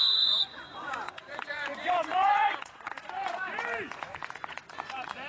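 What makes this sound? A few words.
whistle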